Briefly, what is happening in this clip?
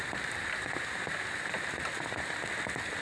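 Rain falling, with many irregular close drop hits pattering on surfaces over a steady hiss of rain.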